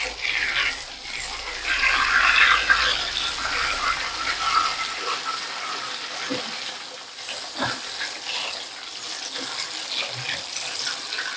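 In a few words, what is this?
frying fish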